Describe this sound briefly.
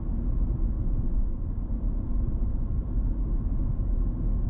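A car driving: steady engine and tyre rumble.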